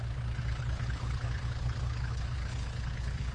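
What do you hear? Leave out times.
Toyota Land Cruiser engine idling steadily, low in pitch.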